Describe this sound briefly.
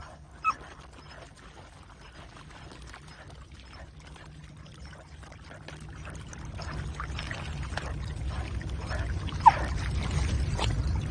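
Muddy water running and splashing as a puppy paws a channel through wet mud.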